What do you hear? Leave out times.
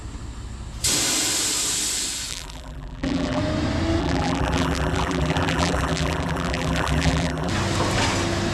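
Heavy diesel engine running.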